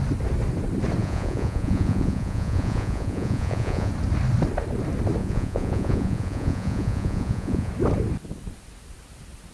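Wind buffeting the camera microphone: a heavy, gusty low rumble that cuts off suddenly about eight seconds in.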